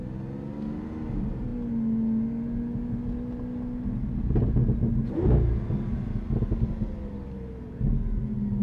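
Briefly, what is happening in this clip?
Lamborghini Aventador Roadster's V12 engine heard from inside the cabin while driving.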